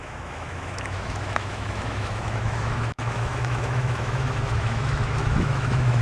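A steady low hum with wind noise on the microphone.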